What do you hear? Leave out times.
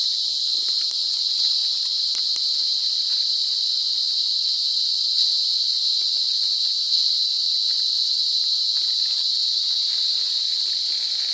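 Steady, high-pitched chorus of insects droning without a break.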